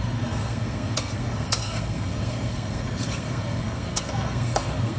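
A metal spatula scrapes and tosses stir-fried cabbage around a stainless steel wok as the vegetables sizzle. It strikes the wok with sharp clinks four times, over a steady low hum.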